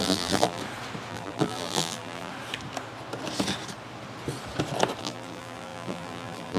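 A blade slitting the packing tape along a cardboard box seam with a quick scraping hiss, then more tape and cardboard scraping as the box flaps are pulled open, with scattered light knocks and taps of cardboard and handling.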